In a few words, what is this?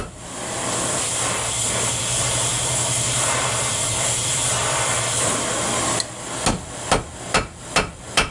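hammer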